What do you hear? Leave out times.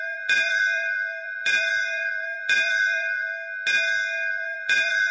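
Temple bell (mandir ghanta) rung steadily.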